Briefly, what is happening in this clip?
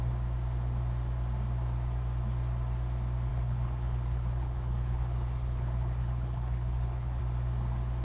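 Steady low hum with a faint hiss and a thin high tone, unchanging throughout.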